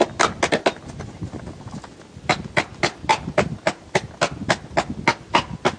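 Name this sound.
felling wedge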